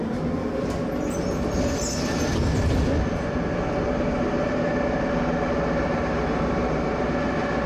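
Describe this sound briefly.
Ezh3 metro train running.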